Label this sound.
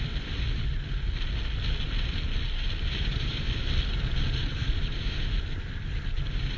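snowboard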